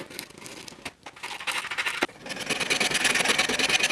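Hand sanding on the dropout slots of a bicycle front fork, rubbing the paint off so the hub motor's axle will fit. The rubbing is faint at first and turns into rapid, steady back-and-forth scraping strokes from about halfway through.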